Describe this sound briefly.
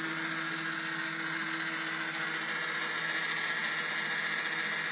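Electric motor driving a bronze pump through a shaft coupling, running steadily with a constant hum and whine, over the hiss of water spraying from nozzles inside a plastic-wrapped enclosure.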